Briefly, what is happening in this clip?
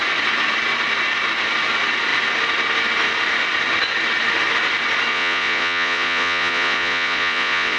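Countertop blender motor running steadily at speed, blending a creamy liquid batter.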